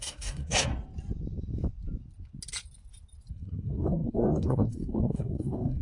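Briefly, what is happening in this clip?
Metal trailer-hitch hardware being handled: safety chains jangling and clinking against the coupler in scattered bursts, as the trailer is unhitched.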